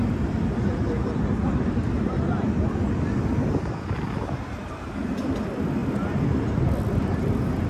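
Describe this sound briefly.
Busy city street ambience.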